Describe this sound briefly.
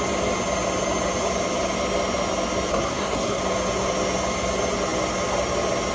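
Harrison Alpha 400 CNC lathe running steadily: a constant drone with several fixed whining tones from the spindle drive and motor, unchanging throughout.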